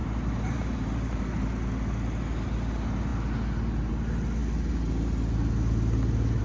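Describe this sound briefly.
Steady low rumble of a motor vehicle running, with a low hum that fades and returns a few times.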